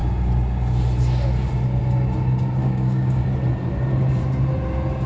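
Dubai Metro Red Line train running on its elevated track, heard from inside the carriage: a steady low rumble with a hum.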